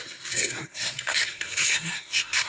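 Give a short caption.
Footsteps scuffing and scraping on a paved path scattered with dry leaves.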